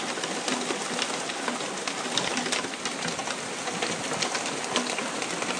Heavy rain on an open window with decreasing intensity during a late summer thunderstorm. South Yorkshire, England August 2017. Recorded with voice recorder on a Samsung Galaxy S8 smartphone and edited in Adobe Audition.